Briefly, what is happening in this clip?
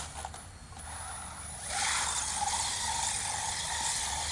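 Radio-controlled truck driving on snowy ice, its motor whining up and down in pitch as it speeds up and slows.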